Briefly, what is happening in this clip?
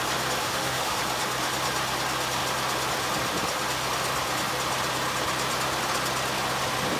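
Farm grain auger running, its drive engine humming steadily under a dense rattling churn from the auger.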